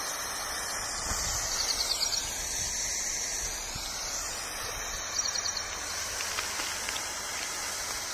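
Holi colour smoke bomb burning with a faint steady hiss as it releases its yellow smoke slowly instead of bursting, with a few short faint chirps in the background.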